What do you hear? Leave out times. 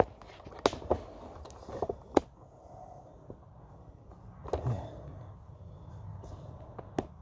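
Footsteps and handling noise.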